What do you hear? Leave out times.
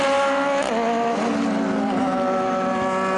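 Super GT race cars driving past on a wet circuit.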